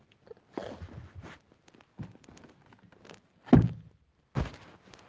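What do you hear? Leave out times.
Rustling and handling noise as a person shifts about in a car seat with the phone in hand, broken by a string of knocks.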